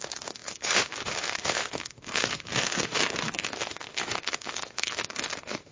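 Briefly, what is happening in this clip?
Cardboard box and plastic packaging being opened by hand: irregular tearing, rustling and crinkling with scattered clicks and taps.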